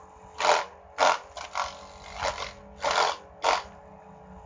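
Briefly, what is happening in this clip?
Homemade mini grass chopper driven by a small salvaged toy-car motor, running with a steady whine.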